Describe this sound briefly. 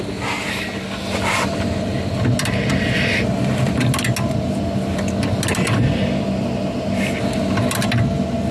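A spanner being worked on a rusted brake caliper bolt: scattered metallic clicks and knocks, a few of them sharp and loud, over a steady low hum.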